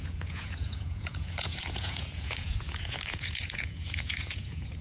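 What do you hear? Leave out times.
A cat chewing and crunching cat food.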